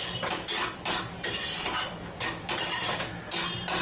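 Spatula scraping and stirring boiled potato cubes around a frying pan, a quick run of strokes at about three a second.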